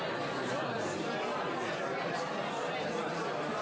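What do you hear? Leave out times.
Many people talking at once in a large hall: a steady babble of overlapping conversations, with no single voice standing out.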